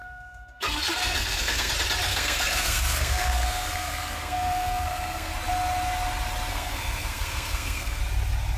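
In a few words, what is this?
van engine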